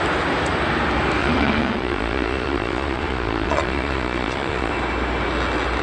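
Steady jet engine noise: first a Boeing 747 taxiing, then, after a change about one and a half seconds in, a low rumble from an Airbus A350-900's Rolls-Royce Trent XWB engines as it flies in on final approach with its landing gear down. A short click about three and a half seconds in.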